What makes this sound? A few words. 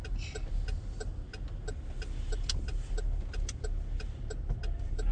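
car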